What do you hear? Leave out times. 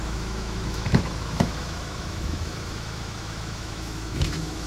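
Hyundai Santa Fe's CRDi diesel engine idling steadily, heard up close in the open engine bay with the oil filler cap off.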